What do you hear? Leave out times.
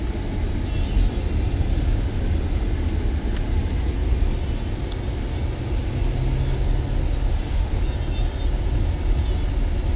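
Steady low rumble of a car's engine and road noise, heard from inside the cabin while driving.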